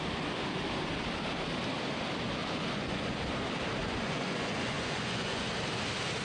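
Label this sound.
waterfall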